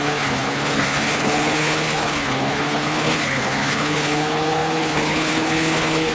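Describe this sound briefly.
BCH 400 T petrol brushcutter with a trimmer head, running at high throttle while cutting grass.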